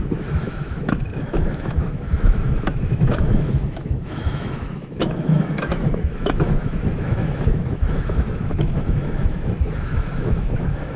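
Mountain bike rolling over loose gravel and sand: tyre noise and frame rattle, with wind on the microphone. A few sharp knocks from bumps come about five to six and a half seconds in.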